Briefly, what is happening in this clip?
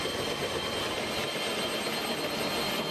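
Electric hand mixer running steadily, its beaters whipping a shea butter and oil body-cream mixture in a bowl, with a constant high motor whine.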